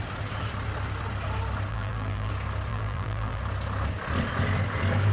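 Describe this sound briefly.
A truck diesel engine idles with a steady low hum.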